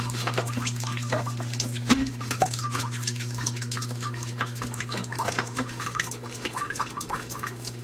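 Aquarium water dripping and splashing in many irregular small drops, over a steady low hum.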